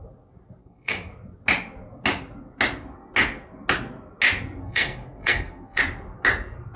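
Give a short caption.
Percussive massage on the forearm.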